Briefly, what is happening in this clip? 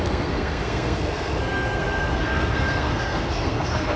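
Canadian National freight train of autorack cars rolling along the track: a steady rumble of wheels on rail.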